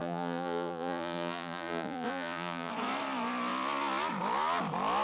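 Hill-climb motorcycle engine revving hard under load up a steep dirt slope, the revs rising and falling constantly as the throttle is worked, climbing highest near the end with a few sharp dips and recoveries.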